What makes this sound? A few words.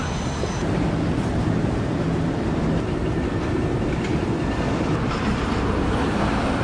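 vehicle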